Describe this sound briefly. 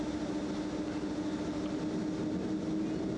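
Boeing 767-300ER jet engines heard inside the cabin over the wing.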